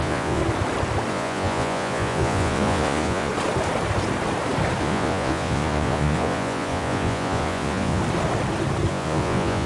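Wind rumbling and buffeting on the microphone over a steady outdoor rush.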